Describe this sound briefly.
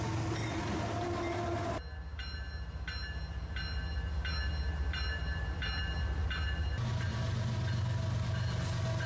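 CSX diesel freight locomotives passing close by: engines running loud, horns sounding, and railcar wheels clattering over the rails.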